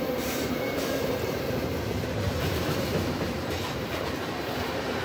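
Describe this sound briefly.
CSX freight train rolling past at a steady speed, its wheels clattering on the rails, with a faint steady whine running under the noise.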